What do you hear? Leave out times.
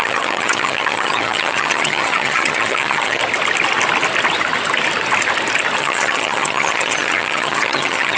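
Mountain stream flowing, a steady rush and trickle of water.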